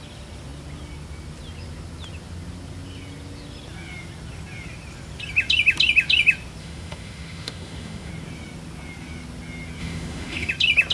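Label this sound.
bird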